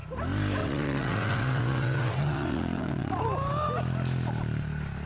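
Pit bike engine revving up, its pitch climbing for about two seconds and then falling away over the next two. A short shout rises over it about three and a half seconds in.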